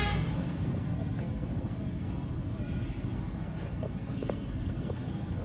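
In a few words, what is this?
vehicle horn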